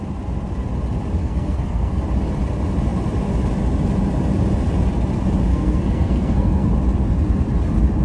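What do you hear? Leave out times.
Road noise inside a moving vehicle's cabin: a steady low engine and tyre rumble that builds as it speeds up.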